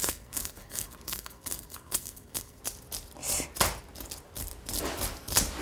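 Metal fish scaler scraping the scales off a sea bream on a wooden cutting board: short rasping strokes at about three a second.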